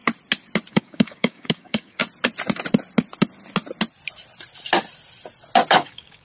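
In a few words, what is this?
bamboo poles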